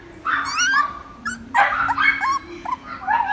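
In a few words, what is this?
puppy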